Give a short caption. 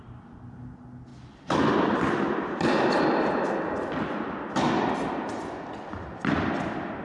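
Tennis ball struck by rackets and bouncing on an indoor court during a rally.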